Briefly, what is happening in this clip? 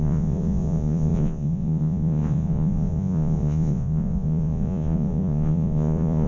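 Wind rushing over an action camera's microphone together with the rumble of gravel-bike tyres rolling at race speed, a loud, steady noise.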